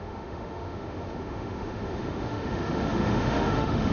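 DF11 diesel-electric locomotive running through the station without stopping. Its rumble grows louder as it approaches and peaks as the engine car passes close by, about three seconds in, with a faint steady whine above the rumble.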